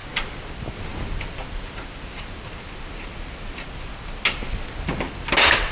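Side-panel latch of a tower PC case being worked open: a few faint clicks, then a louder click about five and a half seconds in as the panel comes free.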